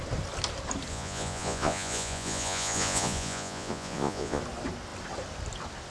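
Wind buffeting the microphone over moving river water next to a boat, a steady low rumble with a few light knocks.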